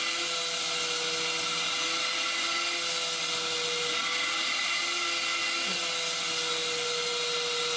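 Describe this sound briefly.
Vacuum cleaner motors running steadily.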